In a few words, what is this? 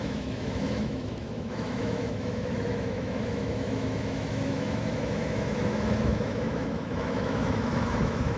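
truck engine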